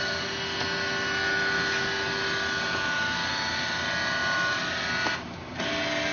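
Canon CanoScan LiDE 400 flatbed scanner's carriage motor running with a steady whine as the scan head travels during a scan. About five and a half seconds in it stops briefly, then runs again at a different pitch.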